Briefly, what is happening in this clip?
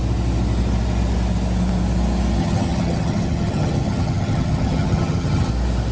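Cummins diesel engine of a Doosan 9/300 trailer-mounted air compressor running steadily, with a loud, even low drone.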